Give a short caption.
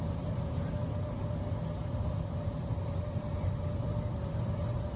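Airliner cabin noise in flight: a steady rush of engine and airflow with a constant low rumble and one steady hum-like tone held throughout.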